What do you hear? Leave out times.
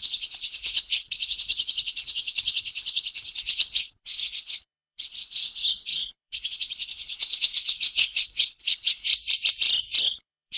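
White-rumped shama (murai batu) giving a harsh, very rapid rattling call.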